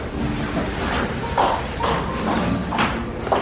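A few scattered sharp clicks and knocks in a tiled room, over faint background voices.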